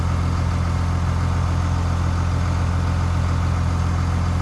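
Truck-mounted crane's engine running steadily at a constant speed, a low, unchanging hum that powers the crane while it holds the load.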